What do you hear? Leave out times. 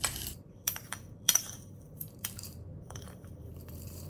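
A steel spoon clinking and scraping against a ceramic plate as roasted coriander seeds and split dal are pushed off it into a plastic mixer-grinder jar, with seeds rattling into the jar. The clicks are sharp and separate, about a dozen of them at uneven intervals.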